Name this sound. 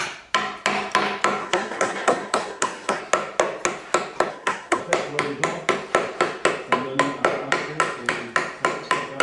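chisel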